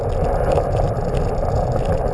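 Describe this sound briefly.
Hard plastic wheels of a PlasmaCar ride-on toy rolling across a hardwood floor.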